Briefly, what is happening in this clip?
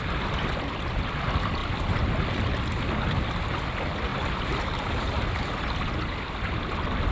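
Wind buffeting an action camera's microphone, mixed with water washing along the hull of a small sailboat under way. The rumble is steady but uneven, heaviest in the low end.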